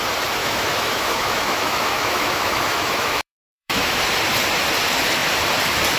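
Heavy rain falling: a steady, even hiss, broken by a complete dropout of about half a second midway.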